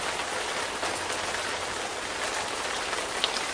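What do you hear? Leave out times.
Steady rain: an even hiss of falling rain with an occasional sharper drop tick standing out.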